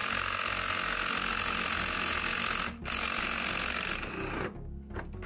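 Cordless impact driver hammering as it loosens the camshaft bearing cap bolts on a Hyundai 1.8 Nu engine: one long burst of nearly three seconds, a brief stop, a second burst of about a second, then a few short spurts near the end.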